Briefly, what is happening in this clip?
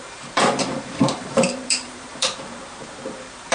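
Metal clinks and knocks of a wrench on the blower motor's mounting bolts against the sheet-metal blower housing.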